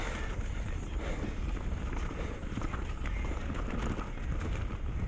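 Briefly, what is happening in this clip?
Mountain bike riding fast down a wet, muddy dirt trail. Wind buffets the microphone in a steady low rumble over tyre noise, with frequent short clicks and rattles from the bike as it takes bumps.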